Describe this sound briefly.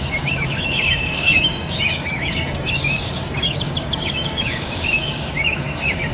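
Several forest songbirds singing and calling at once.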